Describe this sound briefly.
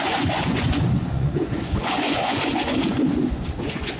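A double-stack intermodal freight train rolling past, its wheels running on the rail.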